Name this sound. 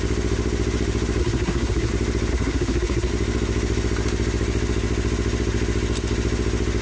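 motorcycle engine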